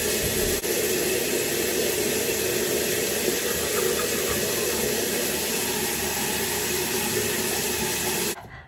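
Bathroom sink tap running steadily into the basin, stopping abruptly near the end.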